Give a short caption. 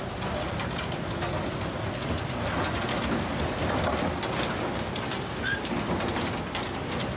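Arjes Impaktor 250 mobile impact crusher running and crushing concrete: a dense, continuous clatter and rattle of broken concrete through the machine over a steady engine drone.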